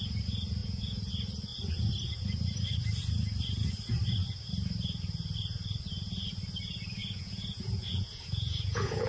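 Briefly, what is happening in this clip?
A mating leopard pair growling low and steadily.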